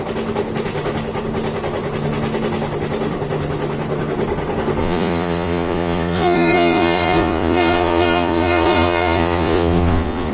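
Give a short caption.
Train running on the line, a steady rumble with wheel noise on the rails.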